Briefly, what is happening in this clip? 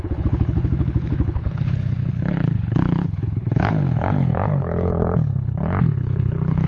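A small ATV engine running.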